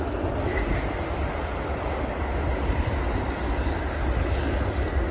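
Boeing 747-400's four jet engines, GE CF6-80C2s, giving a steady deep rumble and roar as the jumbo jet rolls down the runway just after touchdown.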